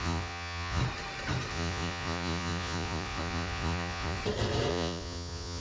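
Ryobi cordless drain snake running in a bathtub drain, its motor giving a steady whine over a hiss as the turning cable clears the trap. The whine stops about four seconds in as the cable is drawn back out.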